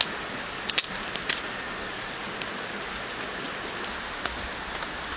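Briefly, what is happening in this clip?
Small fire of dry sticks crackling.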